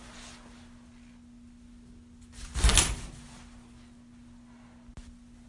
cortina de baño abriendo y cerrando
Cortina de baño vieja.